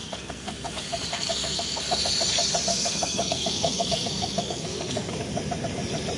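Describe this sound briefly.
Miniature live-steam park-railway locomotive passing with its passenger train.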